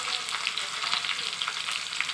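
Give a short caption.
Crushed garlic cloves and dried red chillies sizzling in hot oil in a small kadai, a tempering for dal. It is a steady hiss with fine crackles, slowly dying down.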